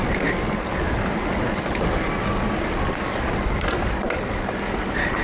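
Mountain bike tyres rolling over a gravel track, a steady crunching noise broken by a few sharp clicks and rattles from the bike and loose stones.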